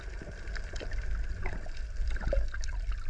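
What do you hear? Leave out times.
Water sloshing and gurgling, with scattered splashes and a steady low rumble underneath.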